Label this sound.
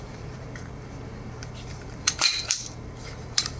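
BB pistol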